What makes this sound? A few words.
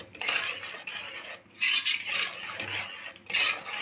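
spatula stirring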